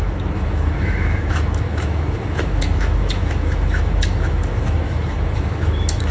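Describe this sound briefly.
A person chewing a mouthful of rice and pickled greens close to the microphone, with frequent small wet mouth clicks and smacks, over a steady low hum.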